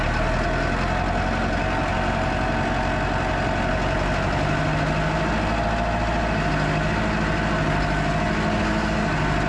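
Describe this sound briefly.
Valtra N123 tractor's diesel engine idling.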